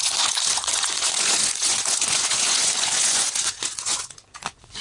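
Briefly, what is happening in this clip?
Thin clear plastic wrapping crinkling and rustling as it is handled and pulled off a packaged wrist rest.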